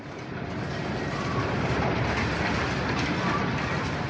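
A dense mechanical rumble and clatter that swells up over the first second and then holds steady.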